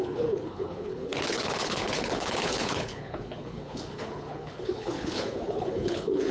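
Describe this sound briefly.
Domestic pigeons cooing continuously, several at once.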